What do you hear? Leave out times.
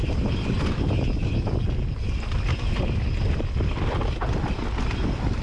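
Strong, steady wind buffeting the microphone: a dense rushing noise with a heavy low rumble and scattered short knocks.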